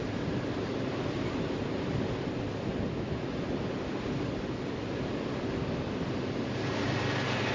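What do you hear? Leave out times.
Outboard motor of a small boat running at speed.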